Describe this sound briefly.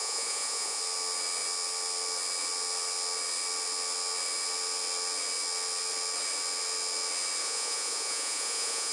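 AC TIG welding arc on aluminum from an HTP Invertig 221 set to 90 Hz AC frequency: a steady, high-pitched electric buzz that holds one pitch for the whole bead.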